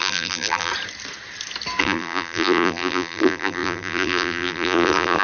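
Water splashing and sloshing as a wash bucket is dipped and filled, with a few hollow knocks from the bucket. The splashing grows busier near the end.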